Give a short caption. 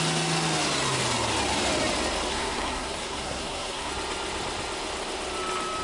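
Subaru Impreza 1.5's 1.5-litre horizontally opposed four-cylinder engine free-revving with the car standing: held at raised revs that creep slowly upward.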